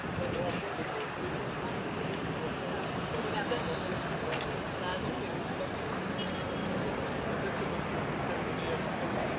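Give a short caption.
Outdoor city ambience: a steady background murmur of distant voices and urban noise, with no single event standing out.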